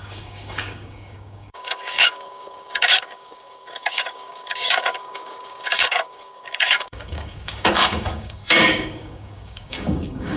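Cordless drill run in about six short bursts, roughly one a second, followed by a single sharp click.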